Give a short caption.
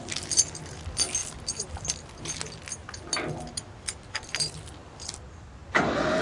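Steel chain clinking and rattling in scattered sharp clinks as it is set around a log.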